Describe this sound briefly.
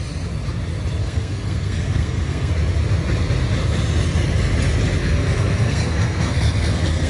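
Freight train of tank cars and autorack cars rolling past, a steady low rumble of steel wheels on the rails.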